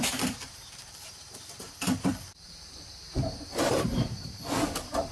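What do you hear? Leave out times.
Corrugated roofing sheets being pushed and slid over wooden rafters: irregular scrapes and knocks, several in quick runs, with a steady insect drone in the background.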